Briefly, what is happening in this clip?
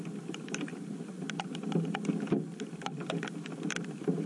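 Rain and hail striking a GoPro camera and the deck around it: a dense, irregular patter of taps over a steady hiss of falling water.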